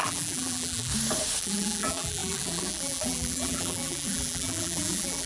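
Shrimp, garlic and chopped onions sizzling steadily in hot oil in an enamelled pan, stirred with a metal spoon that scrapes and clicks against the pan several times.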